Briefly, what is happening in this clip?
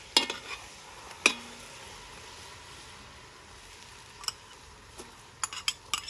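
Meat and seasonings sizzling in a large aluminium pot over a charcoal stove, a steady hiss.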